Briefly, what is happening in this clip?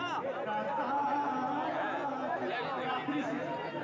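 Overlapping human voices throughout, several people talking or calling out at once, with no other sound standing out.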